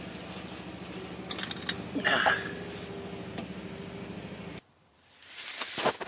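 Air compressor running steadily, supplying air for an air hammer, then stopping abruptly about four and a half seconds in; a few light knocks follow.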